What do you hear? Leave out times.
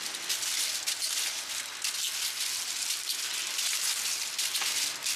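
Plastic rustling and crackling with light clicks of fruit pieces landing in a metal bowl, as cut sour fruit is picked by a plastic-gloved hand from plastic-lined trays.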